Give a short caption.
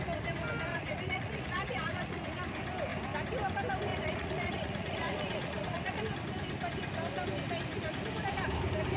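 Indistinct chatter of people standing by a road, over passing traffic.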